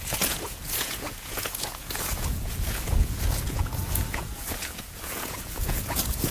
Laurie's peat bank, between Blackton and Hestinsetter, Shetland Islands, UK - Carrying a sack of dried peats to the car
After recording Ingrid cutting the peat from Laurie's peat bank, I recorded the sound of her carrying it to the car, picking up the wind roaming wildly over the treeless landscape, and the boggy wet ground underneath us as we walked. I carried a few peat sacks myself, they are very heavy, and I can only imagine how painful it must have been to take the peats in a keshie, which is a big woven basket with a string that goes round the front of your shoulders. I can't imagine wanting to knit socks at the same time, but economic necessity meant that this is exactly what many Shetland women of the time were forced to do, in order to make a small income from the sale of stockings whilst also doing the work needed to keep the home going (often while the man of the house was fishing at sea). Recorded with Naiant X-X microphones and FOSTEX FR-2LE.